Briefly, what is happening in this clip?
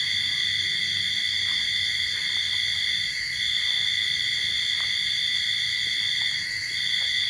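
Insects droning in a steady high-pitched chorus.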